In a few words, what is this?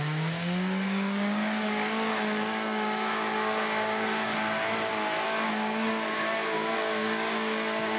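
buggy engine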